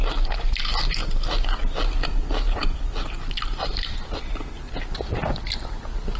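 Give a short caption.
Close-miked chewing of shell-on shrimp, with crisp, irregular crunches and crackles as the shells break between the teeth.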